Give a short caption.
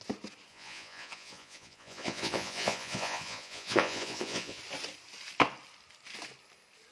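Cardboard box being opened by hand: scattered knocks and scrapes of the flaps and box walls.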